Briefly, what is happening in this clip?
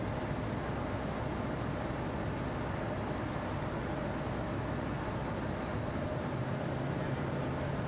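Light aircraft's piston engine and propeller droning steadily, heard inside the cockpit.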